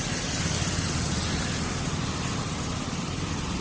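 Steady low rumble of road traffic, a motor vehicle running nearby.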